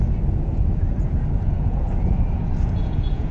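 Outdoor ambience on a busy park road: a steady low rumble with faint voices of passers-by. A few faint high tones come in near the end.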